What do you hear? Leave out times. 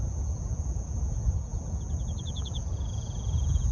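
Insects singing, crickets among them: a steady high trill.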